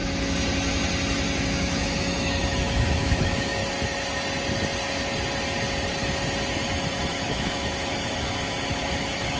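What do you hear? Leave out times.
Ford F-550 service truck's engine and hydraulic system running as the outrigger stabilizer leg and service crane are worked, a steady mechanical hum with a whine.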